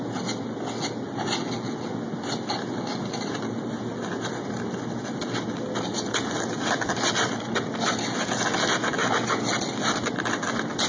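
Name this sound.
kitten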